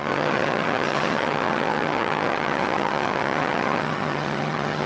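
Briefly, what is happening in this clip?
Steady rumble and hiss aboard a large passenger car ferry under way, with faint steady hum from its engines and ventilation.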